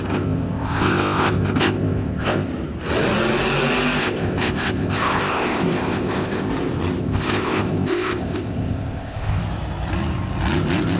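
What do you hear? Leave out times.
El Toro Loco monster truck's supercharged V8 revving hard over and over, its pitch swinging up and down, as the truck throws wheelies and goes over a ramp.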